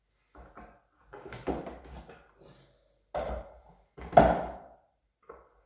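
Plastic knocks and clunks from a Bosch GL-20 canister vacuum cleaner being handled while switched off, as its tube and body are moved about. There are a handful of separate thuds, the loudest about four and a half seconds in.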